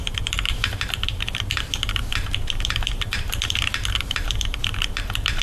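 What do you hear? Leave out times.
Continuous fast typing on a Bakeneko60 mechanical keyboard with lubed OA (Original Aspiration) switches, 105 g springs and ePBT keycaps: a steady, dense stream of key clacks.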